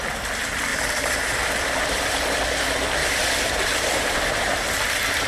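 Pickup truck driving along a wet, muddy dirt road: a steady rush of tyres through mud and puddle water, with a low hum underneath, heard from a camera mounted low on the truck's side.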